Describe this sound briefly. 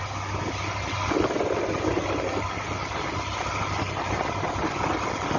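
Six-cylinder engine of a Thai long-tail boat running steadily under way, with the rush of wind and water over it.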